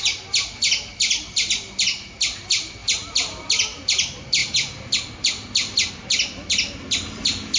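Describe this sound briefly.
Eurasian red squirrel calling.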